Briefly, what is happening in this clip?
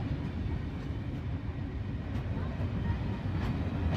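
Passenger train carriages rolling past at close range.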